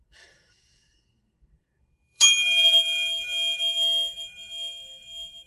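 A tuning fork struck once, nearly two and a half seconds in, with a sharp clang that settles into a steady high ring and fades slowly.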